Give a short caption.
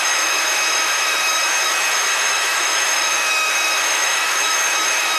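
Engine and propeller drone of a single-engine light aircraft heard inside the cabin, steady.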